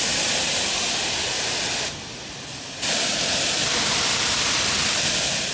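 Self-serve car-wash pressure-washer wand spraying high-pressure water onto a soaped car's bodywork: a loud, steady hiss of spray that eases off for about a second around two seconds in, then comes back at full strength.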